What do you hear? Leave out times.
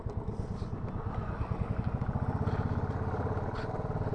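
Motorcycle engine running steadily as the bike is ridden, its exhaust pulses dense and even.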